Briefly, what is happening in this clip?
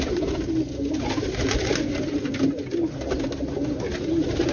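A flock of Pakistani and Indian high flyer pigeons cooing together in a small room, a steady overlapping chorus of low coos.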